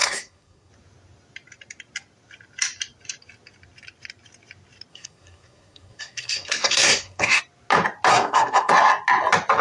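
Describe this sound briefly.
Small plastic toy train wagon parts clicking and rattling in the hands as a TrackMaster four-plank wagon body is snapped onto its chassis. There are scattered single clicks.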